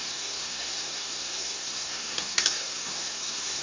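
Meat sizzling in a frying pan on a gas stove, a steady hiss, with one short, sharp clatter about two and a half seconds in.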